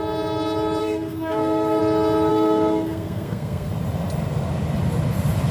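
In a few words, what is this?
locomotive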